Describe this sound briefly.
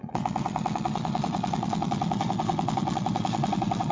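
Single-cylinder diesel engine of a công nông two-wheel tractor running under heavy load with a steady, rapid beat as it hauls a trailer of fresh cassava up a rocky slope with a winch.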